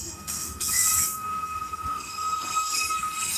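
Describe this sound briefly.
Freight cars rolling past on a curve, their steel wheels squealing against the rail in a steady high whine over a low rumble.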